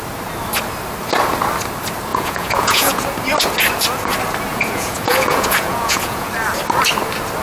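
Tennis rally: rackets striking the ball with sharp pops, four loud ones about two seconds apart, with fainter bounces and hits in between.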